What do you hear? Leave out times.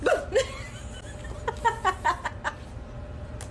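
Person laughing.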